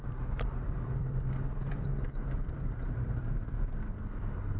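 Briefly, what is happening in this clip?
Car engine running and pulling uphill, heard from inside the cabin.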